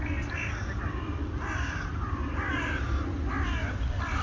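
Crows cawing: about five short, harsh caws, each falling a little in pitch, over a steady low rumble.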